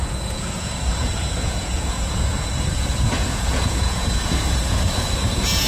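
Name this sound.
steam locomotive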